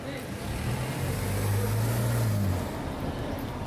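A Mini car driving past close by: its engine and tyre noise swell to a peak about two seconds in, then fade.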